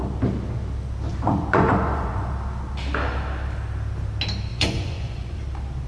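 Knocks and clunks of a heavy aluminum round being set into the steel jaws of a lathe chuck, the loudest about two seconds in, followed by a few sharper metallic clicks in the second half as the chuck is worked. A steady low hum runs underneath.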